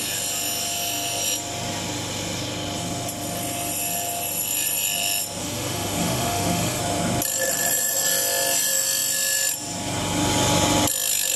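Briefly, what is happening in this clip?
Bench grinder's abrasive wheel grinding an iron hammer, sparks flying: a steady motor hum under a harsh grinding noise. The grinding changes in strength several times as the iron is pressed against the wheel and eased off.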